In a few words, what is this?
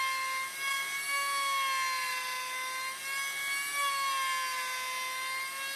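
router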